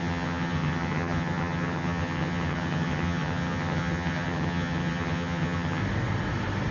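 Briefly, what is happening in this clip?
Steady drone of ventilation fans and air moving through sheet-metal ductwork, with a low constant hum.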